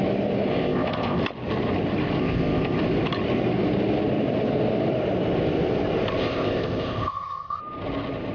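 Steady rumble of a Scania lorry's diesel engine following close behind, mixed with wind and road noise on a bicycle helmet camera. The sound cuts out for about half a second near the end, with a short thin tone.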